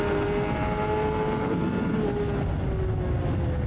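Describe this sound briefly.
2008 Suzuki GSX-R600's inline-four engine screaming at high revs under racing load. The pitch rises and falls with the throttle, drops sharply several times at gear changes, and runs over a heavy rush of wind.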